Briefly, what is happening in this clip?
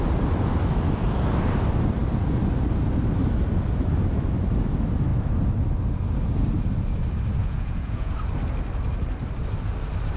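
Car driving through a road tunnel: steady tyre-and-engine road noise with a strong low rumble.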